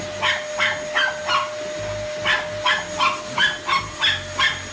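A dog barking repeatedly at a running upright vacuum cleaner. The vacuum's motor gives a steady whine, and the dog's quick, sharp barks come about three a second in two runs, with a short pause about two seconds in.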